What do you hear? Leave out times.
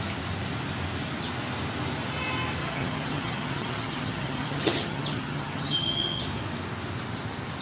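Outdoor background noise, a steady low rumble, with a few short high bird chirps.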